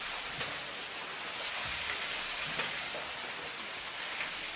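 Steam beam engine running: a steady hiss of steam with a few faint knocks from its turning gearing.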